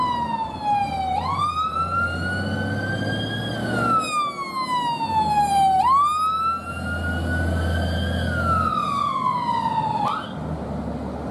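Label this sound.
fire engine siren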